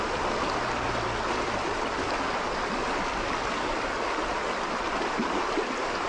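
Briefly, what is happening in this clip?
Steady rush of a trout stream's running water.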